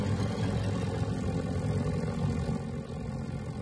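Propeller-driven biplane engines droning steadily, a little quieter near the end.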